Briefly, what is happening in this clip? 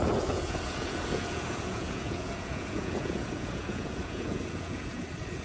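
Motorcycle engine running steadily while riding along, mixed with road and wind noise.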